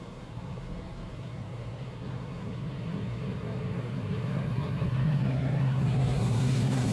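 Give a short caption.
Diesel locomotive engine with a low, rapidly pulsing note, growing steadily louder as the train approaches.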